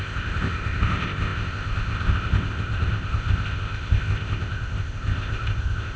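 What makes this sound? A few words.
motorcycle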